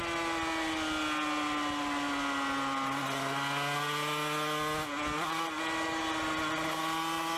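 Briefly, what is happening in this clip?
Yamaha TZ250 racing motorcycle's 250 cc two-stroke twin revving hard on track, its high buzzing note climbing and falling with the throttle.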